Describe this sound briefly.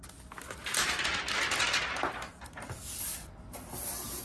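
Sheets of paper being lifted, folded and slid together while loose glitter runs off them back into a jar.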